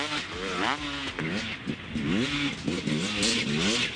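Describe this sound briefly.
Dirt bike engine ridden hard through a whoops section.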